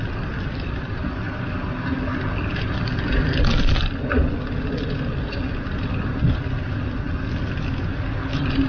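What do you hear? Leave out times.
Riding noise from a moving bicycle.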